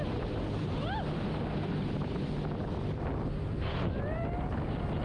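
Jet ski running at speed: a steady engine hum under heavy wind buffeting on the microphone and rushing spray. A few short tones glide up and down over it.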